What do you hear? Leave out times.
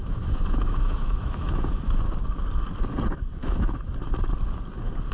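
Riding noise of a Canyon Strive enduro mountain bike descending a dirt bike-park trail: tyres rolling over the ground and the bike rattling, with a few sharp knocks over bumps. Wind buffets the chest-mounted microphone throughout.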